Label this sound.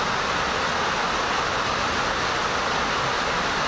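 waterfall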